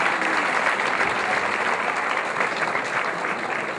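Audience clapping, a dense steady applause that eases slightly near the end.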